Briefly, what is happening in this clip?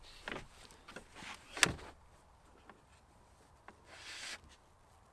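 A 15 kg sandbag being handled and shifted on a wooden slatted table: rubbing and scuffing with several short knocks.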